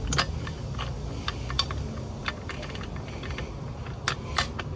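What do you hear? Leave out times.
Irregular small metal clicks and clinks as a Suzuki RM85's gearbox shafts and gears are worked by hand into the engine's crankcase half.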